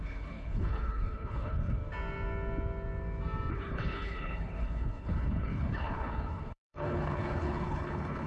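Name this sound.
church bells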